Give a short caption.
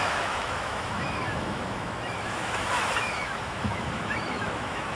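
Sea waves washing onto a shore.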